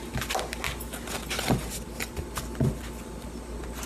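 Tarot cards being handled: a few scattered light clicks and taps as a card is drawn from the deck, the sharpest knock nearly three seconds in.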